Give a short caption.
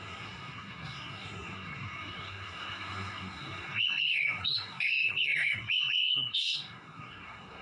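Oriental magpie-robin singing.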